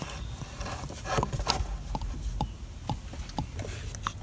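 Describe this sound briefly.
Motor oil being poured from a plastic quart bottle into an engine's oil filler neck: faint glugging, with scattered light clicks and taps from the bottle being handled.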